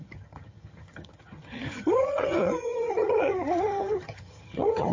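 A person's high-pitched, drawn-out wordless whining in two stretches, the first starting about one and a half seconds in and the second near the end, with the pitch sliding up and down.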